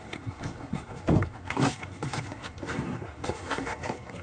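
Cardboard subscription box being handled and folded inside out: scraping and rustling of the card, with two louder knocks about half a second apart a little over a second in.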